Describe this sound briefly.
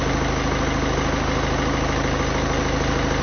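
1.6 HDi diesel engine idling steadily while it runs on fuel drawn from a plastic bottle through hoses during an injection-system cleaning.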